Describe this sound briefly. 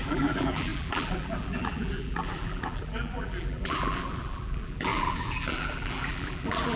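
Pickleball paddles hitting a plastic pickleball in a fast rally.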